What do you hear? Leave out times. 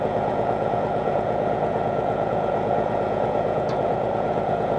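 A fishing boat's engine running steadily: an even, unchanging drone, with a few faint ticks.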